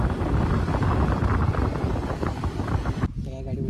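A KTM RC sport motorcycle being ridden at road speed: its engine running under wind rush on the microphone. The noise cuts off abruptly about three seconds in, and a man's voice follows.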